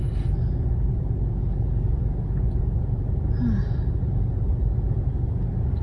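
Steady low rumble of a car's engine and tyres heard from inside the cabin while driving on a city road.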